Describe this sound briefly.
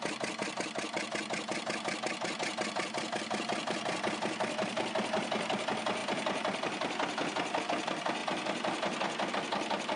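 Lister-clone single-cylinder diesel engine, rated 16 hp and driving a 12 kW generator head, running steadily with an even, rapid beat of firing strokes.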